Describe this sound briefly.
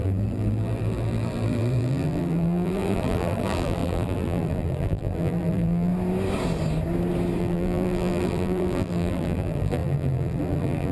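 Mitsubishi Lancer Evolution's turbocharged four-cylinder engine under hard driving, its pitch climbing under acceleration and falling back again several times, over a steady rush of road noise.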